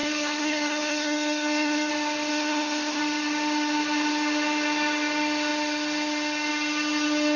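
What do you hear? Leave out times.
A CNC wood-cutting machine's router bits cutting through a thick solid wood board. The spindle gives a steady high whine over the noise of the cut.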